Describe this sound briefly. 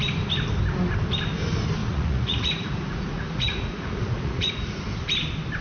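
Songbirds chirping.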